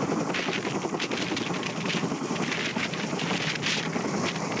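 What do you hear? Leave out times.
Bell UH-1 Huey helicopter taking off and climbing overhead, its two-bladed main rotor beating loudly in a fast, even chop with the engine running underneath.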